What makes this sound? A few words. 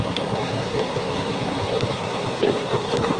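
ambient noise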